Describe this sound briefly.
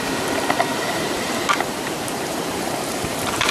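Footsteps and rustling on the ground.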